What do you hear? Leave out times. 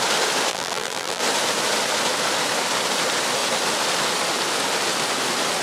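Steady rush of a mountain stream's waterfall, white water cascading down between rocks in an even, unbroken hiss.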